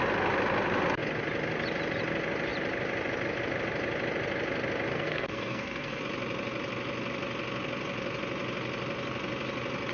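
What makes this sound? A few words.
road traffic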